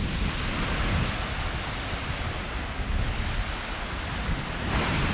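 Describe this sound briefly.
Wind buffeting the microphone.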